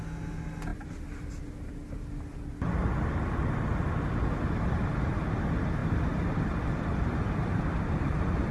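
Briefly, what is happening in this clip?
Toyota Fortuner's 2.8-litre turbo-diesel engine running as the SUV is driven over rock.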